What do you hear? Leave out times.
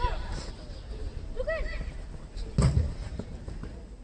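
Football match play: distant voices of players and spectators calling out.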